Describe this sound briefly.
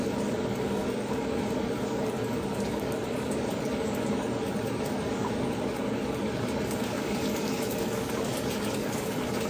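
Battered whiting fillets frying in hot oil in a skillet: a steady, even sizzle that holds without a break.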